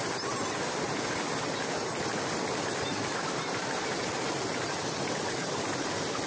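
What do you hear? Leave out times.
Container freight train rolling past close by: a steady, unbroken noise of its wagons' wheels running on the rails.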